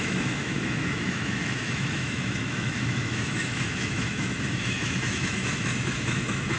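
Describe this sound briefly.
Double-stack intermodal well cars of a CSX freight train rolling past at steady speed: a continuous rumble and clatter of steel wheels on rail.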